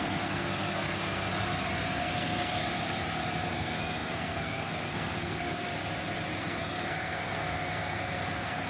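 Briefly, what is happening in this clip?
Cast stretch film extrusion line running: a steady mechanical hum and whir from the extruder and chill-roll drives, with a few steady tones.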